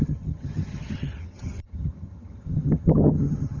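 Irregular low rumble of wind and handling noise on a phone microphone, with a few faint clicks, broken by a brief moment of silence just before two seconds in.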